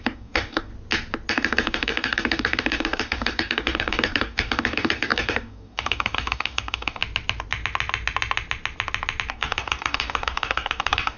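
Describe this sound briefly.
Mechanical keyboard typing on a Jelly Epoch board fitted with broken-in, lubed Cherry MX Black Hyperglide linear switches on an aluminium plate and soldered PCB, under IFK Hive keycaps.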